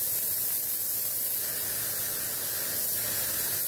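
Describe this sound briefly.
SATA RP spray gun spraying clear coat on compressed air at about 2 bar: a steady airy hiss in long passes.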